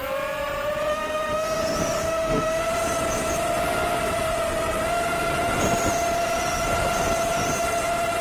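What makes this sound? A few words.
quadcopter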